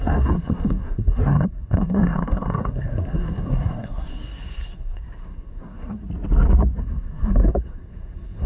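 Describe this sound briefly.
Scuba diver's breathing heard through an underwater camera.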